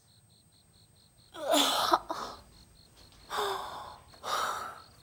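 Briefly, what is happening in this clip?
Crickets chirping steadily, with a person groaning and a woman moaning and sobbing in pain in short loud cries.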